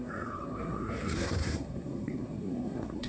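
A faint sip of coffee from a glass mug: a soft, short slurp about a second in, followed by a few small mouth clicks near the end.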